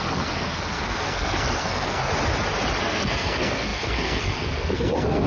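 Sea waves washing and breaking over shoreline rocks, with wind buffeting the microphone; a wave surges louder near the end.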